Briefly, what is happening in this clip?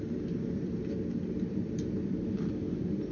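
A steady low rumble of background noise at an even level, with a few faint clicks and taps scattered through it.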